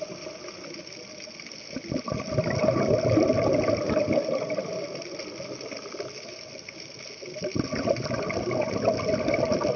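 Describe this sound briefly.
Scuba regulator breathing underwater.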